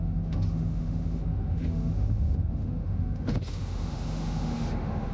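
A car on the move, heard from inside the cabin: steady engine and road rumble. About three and a half seconds in there is a click, followed by a burst of hiss lasting just over a second.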